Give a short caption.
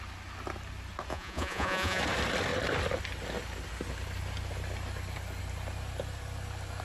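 2021 Jeep Gladiator Willys crawling slowly over a rocky trail: a steady low engine hum, with stones clicking and crunching under the tyres.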